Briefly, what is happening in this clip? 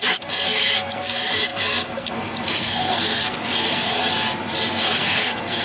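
Turning tool cutting the outside of a wooden bowl spinning on a lathe: a hissing, scraping cut that stops and starts several times.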